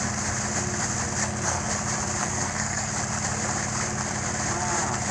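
An engine running steadily, driving the well-cleaning setup, while muddy water gushes hard from a discharge pipe and splashes into the grass.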